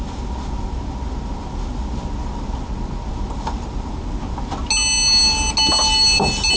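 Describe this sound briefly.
Door of a Class 444 Siemens Desiro train at a standstill: beeping of several steady tones and a couple of sharp clicks.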